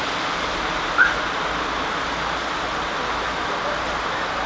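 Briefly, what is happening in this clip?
Steady rushing noise of city street traffic.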